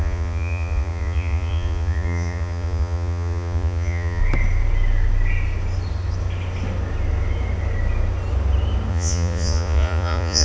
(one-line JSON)
{"title": "desk, mladinska, maribor - spoken words, stream, radio aporee", "date": "2014-07-02 10:19:00", "description": "reading last words of this long text, listening ending moment, just before sending ...", "latitude": "46.56", "longitude": "15.65", "altitude": "285", "timezone": "Europe/Ljubljana"}